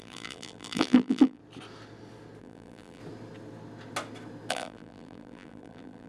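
A short, loud burst of a person's voice without words about a second in, then a low steady hum broken by two sharp knocks of kitchenware at the sink.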